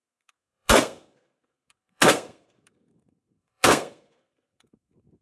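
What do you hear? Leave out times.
Zenith Z-43P, an HK93 clone, firing .223 rounds in single semi-automatic shots.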